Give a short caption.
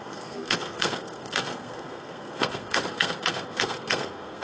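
Manual typewriter being typed on: sharp key strikes in quick, irregular runs, broken by short pauses.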